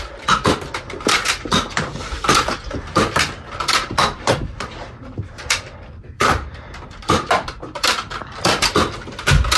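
Toy Nerf blasters firing over and over: an irregular series of about twenty sharp snaps, some in quick pairs, with a short lull about halfway through.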